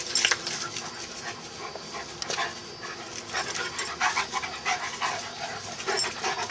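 Dogs playing close up: one panting hard, with short scuffles and rustles of paws and bodies on grass.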